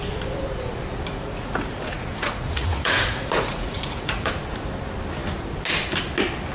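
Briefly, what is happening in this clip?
Scissors snipping and crackling through the thin plastic wall of a mineral-water bottle, cutting out a marked circle: irregular sharp snips.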